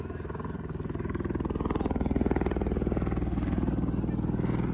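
Helicopter with fast, steady rotor chop and engine noise, growing louder as it comes closer to the helipad.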